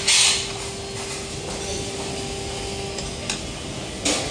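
Buffet restaurant room noise: a steady low hum with a faint held tone that stops near the end, a short hiss at the start, and two sharp clicks near the end.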